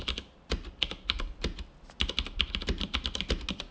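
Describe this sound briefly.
Typing on an IKBC full-size mechanical keyboard with Cherry MX Brown switches: a fast, continuous run of key clacks.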